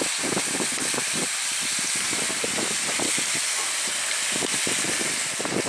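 Wind hissing steadily across the microphone, with scattered soft knocks and clicks.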